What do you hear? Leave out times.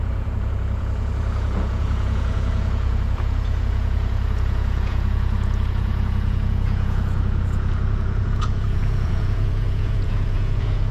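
Dump truck engine running steadily, a low hum that grows slightly louder as the truck moves up toward the driveway.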